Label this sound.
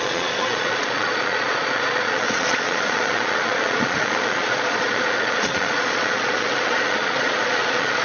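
vacuum cleaner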